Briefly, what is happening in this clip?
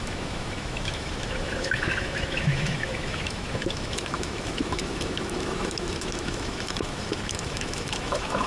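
Muffled underwater water sound picked up by a submerged camera.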